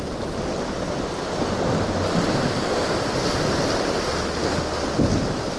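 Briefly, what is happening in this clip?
Rough-water waves and surf rushing and breaking, with wind buffeting the microphone and boat engines running low underneath at times.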